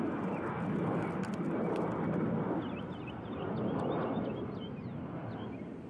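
Wind buffeting the microphone: a rushing noise that swells and eases in gusts, then dies down after about five seconds.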